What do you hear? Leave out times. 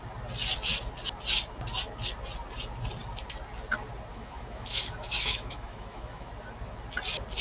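Foam brush dabbing paint onto a sheet of bubble wrap: faint, short scratchy rubbing strokes in little runs of two to four, with pauses between.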